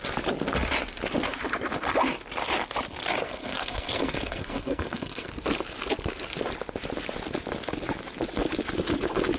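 Large rolled diamond-painting canvas being handled and unrolled, its plastic-covered surface crinkling and crackling irregularly.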